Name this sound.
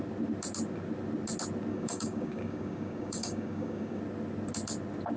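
computer mouse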